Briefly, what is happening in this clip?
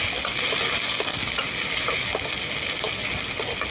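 Sliced onions and green chillies frying in hot oil in a metal kadhai, stirred with a metal ladle: a faint steady sizzle with scattered small clicks.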